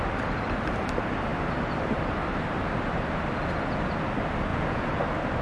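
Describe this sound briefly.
Steady outdoor background noise, a low rumbling hiss with no single source standing out.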